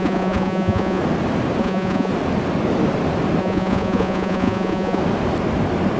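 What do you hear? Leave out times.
Ocean surf breaking along the beach, heard as a steady, even rush of water.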